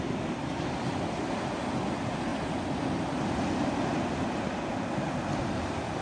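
Sea surf washing over a rocky shore: a steady rush of wave noise, with wind.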